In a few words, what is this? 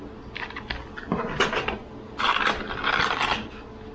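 plastic packaging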